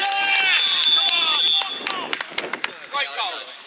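Men shouting loudly on a football pitch: long drawn-out wordless yells through the first two seconds, a few sharp knocks after them, and a shorter shout a little past three seconds.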